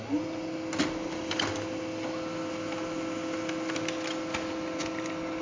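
HP Laser MFP 135wr laser printer running a photocopy job: a steady mechanical hum with a few clicks as the sheet feeds through. The hum gains a higher tone partway through and stops just before the end.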